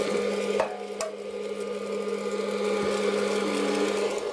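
Hot-air popcorn machine running steadily, its fan motor giving a constant hum and whoosh while the kernels heat before popping. A couple of short knocks about a second in.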